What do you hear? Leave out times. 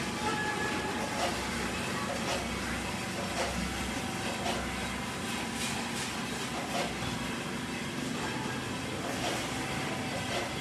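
Automatic weighing and packaging machines running: a steady hiss and mechanical noise.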